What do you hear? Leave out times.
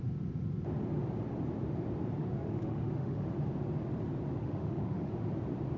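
Steady rumble of a Boeing 787-9's engines and rushing air heard from inside the passenger cabin.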